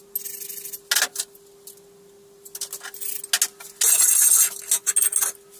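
Steel swarf and metal parts clinking and rattling on a drill press's cast-iron table, with a louder scraping rush about three and a half seconds in, over a faint steady hum. Just before the end a steady motor hiss starts.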